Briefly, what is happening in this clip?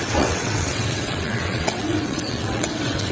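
Masala of tomato, chilli and spices sizzling in a metal karahi while a flat metal spatula stirs it, a steady hiss with a few light scrapes.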